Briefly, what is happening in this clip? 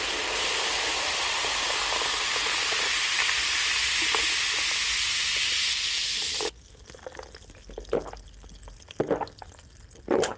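A can of carbonated soda is opened with a couple of sharp clicks.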